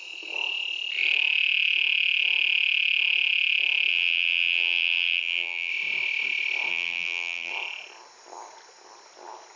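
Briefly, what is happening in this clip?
Toad calling.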